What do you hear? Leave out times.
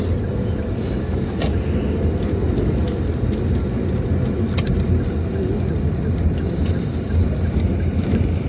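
Steady low rumble of a vehicle's engine and road noise, heard from inside the moving vehicle.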